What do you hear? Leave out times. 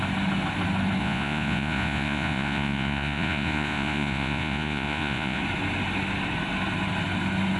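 Kubota DC-70 Plus rice combine harvester's diesel engine running steadily, with an evenly pulsing low hum under a broad mechanical rattle.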